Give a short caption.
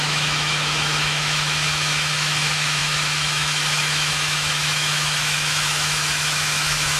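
Steam locomotive No. 15 Earl David approaching under steam. Its sound grows steadily as it nears.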